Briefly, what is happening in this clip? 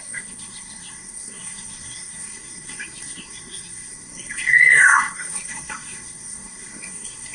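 Black-naped oriole (kepodang) calling.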